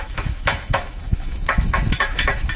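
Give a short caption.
Electric arc welding on a small steel box: dense, rapid crackling and sizzling in several runs with short breaks between them.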